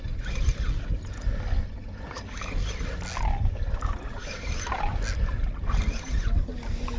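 Wind buffeting the microphone with water slapping against a small boat's hull: an uneven low rush that rises and falls in gusts.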